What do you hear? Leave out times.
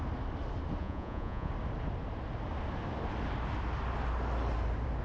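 Steady road and engine noise of a car being driven, mixed with wind on the microphone.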